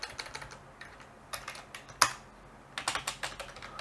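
Typing on a computer keyboard: short runs of keystrokes with pauses between them, and one louder key strike about two seconds in.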